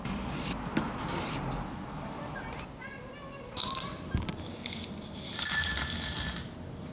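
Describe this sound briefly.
Metal kitchenware clinking and scraping: a few light clinks.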